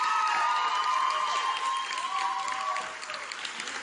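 Audience clapping and cheering, with high whoops over the applause; the cheering thins out about three seconds in while the clapping carries on.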